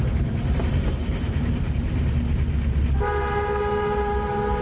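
Mini tourist train's Isuzu Panther engine running with a steady low rumble; about three seconds in, a multi-tone horn starts sounding and is held, steady in pitch.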